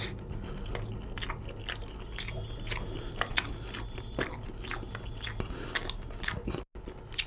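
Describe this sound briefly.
Close-miked chewing and biting: a man eating chicken curry and rice by hand, tearing meat off a chicken drumstick, with many quick wet mouth clicks and smacks.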